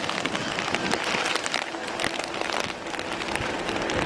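Heavy rain drumming on an umbrella held over the microphone, a dense patter of drops. Under it runs a low hum from the landing Ryanair Boeing 737's jet engines, growing louder near the end.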